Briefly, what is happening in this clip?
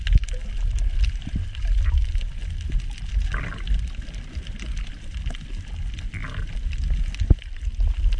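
Underwater sound picked up by a camera moving through the water over a coral reef: a steady low rumble of water against the camera, with scattered sharp clicks and a few short muffled blips.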